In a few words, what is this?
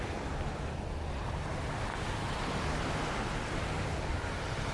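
ocean waves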